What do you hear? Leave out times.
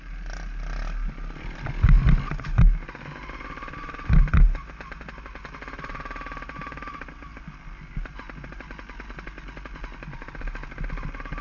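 Rattling knocks and thumps of an off-road bike jolting over a rocky trail, heard through a bike- or helmet-mounted camera, over a steady low rumble of wind on the microphone. The hardest jolts come in clusters.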